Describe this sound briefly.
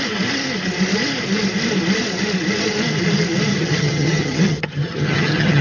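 Pontos Grinder sailboat winch cranked by hand to hoist a mainsail: a steady mechanical whir from the winch gearing.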